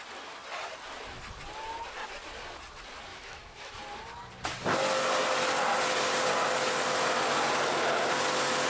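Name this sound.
pressure washer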